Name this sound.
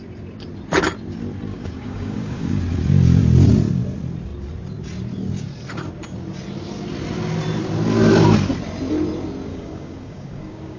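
traffic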